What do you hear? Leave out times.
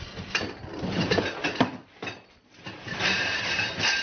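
Metal wire shelves and poles of a clothing rack clinking and rattling as they are lifted and shifted out of a cardboard box, with cardboard and plastic wrapping rustling, in several bursts with short pauses between them.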